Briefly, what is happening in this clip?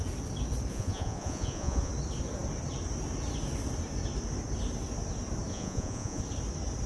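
A steady high-pitched insect trill, like crickets, runs on over a low background rumble.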